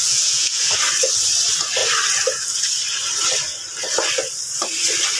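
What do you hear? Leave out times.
Chicken pieces with ginger and garlic sizzling in hot oil in a metal pot, a steady hiss, while a spatula stirs them with occasional scrapes and knocks against the pot.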